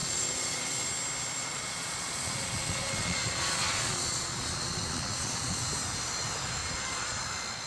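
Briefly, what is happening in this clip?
Align T-REX 250 electric RC helicopter in flight: a steady high whine from its motor and spinning rotors.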